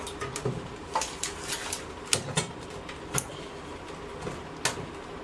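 Irregular clunks and knocks of a pressure washer's small engine being handled and set down into a plastic oil drain pan, with a sharper knock at the end.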